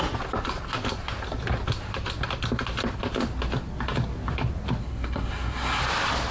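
Quick-Grip one-handed bar clamp being pumped tight on a plastic tail light housing: a run of light, irregular ratchet clicks from the trigger, with a soft rustle near the end.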